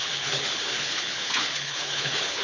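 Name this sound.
packaging machine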